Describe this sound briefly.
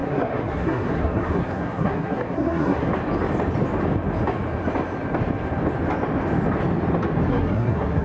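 Passenger train's wheels running on the rails, heard from aboard one of its cars: a steady rumble and clatter.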